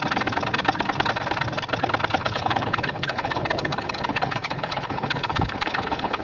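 Hand-operated pump lever of a Clarke Strong-Arm hydraulic shop press being worked over and over, sped up into a dense, fast clicking and rattling. The ram is driving a broach down to cut a keyway.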